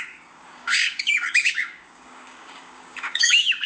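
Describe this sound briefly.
Pet cockatiels calling.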